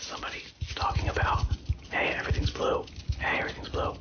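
Close-up whispering mixed with a blue mesh sponge being handled right at the microphone; a run of soft low thumps comes about a second in as the sponge is pressed and rubbed.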